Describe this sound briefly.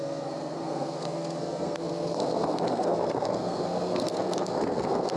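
Bass boat's outboard motor running under way with a steady engine tone, soon buried under rushing wind and water noise that grows louder as the boat picks up speed. Scattered light ticks of raindrops come through over it.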